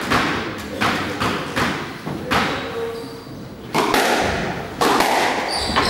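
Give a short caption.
Squash rally: repeated sharp smacks of the ball off rackets and walls, echoing in the enclosed court, with short high shoe squeaks on the wooden floor.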